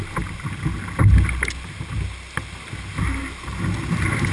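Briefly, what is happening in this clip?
Whitewater rushing and splashing around an open canoe running a river rapid, with water slapping the hull and paddle strokes.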